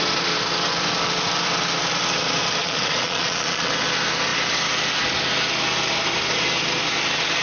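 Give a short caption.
Portable sawmill's 27 hp twin-cylinder Kohler petrol engine running steadily under load while the blade saws through a log of cypress macrocarpa.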